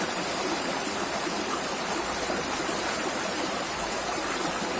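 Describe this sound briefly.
Shallow rocky stream running over stones and small riffles, a steady, unbroken rush of water heard close to the surface.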